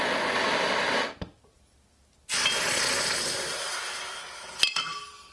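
A steady gas-torch hiss cuts off after about a second and a half. Then hot, rusty iron sizzles as it is quenched in a glass beaker of liquid, and the sizzle fades after the iron clinks against the glass about four and a half seconds in.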